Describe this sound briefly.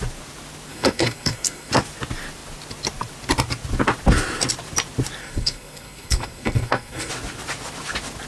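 Small plastic LEGO pieces clicking and rattling as they are picked up with metal tweezers, set down on the table and pressed together. The clicks come irregularly, with short stretches of soft rustling between them.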